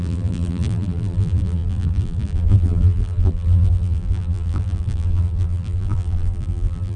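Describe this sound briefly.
Steady low rumble inside a Toyota Corolla GLi 1.3 cabin, its engine and tyres running on a wet road, with scattered taps of rain hitting the windscreen and body.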